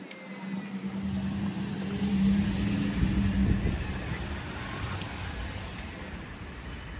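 A motor vehicle driving past with a low engine rumble, growing louder to a peak about two and a half to three and a half seconds in and then slowly fading as it moves away.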